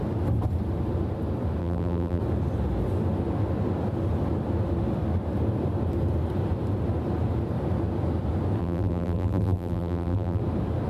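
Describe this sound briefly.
Steady low rumble of a car driving along a highway, heard from inside the cabin: tyre, engine and wind noise with no change in pace.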